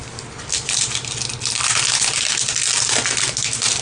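Plastic wrapper of a Magic: The Gathering booster pack crinkling as it is opened, growing busier from about a second in and loudest in the second half.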